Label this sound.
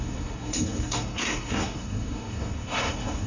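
metal parts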